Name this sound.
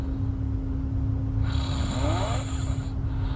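snoring person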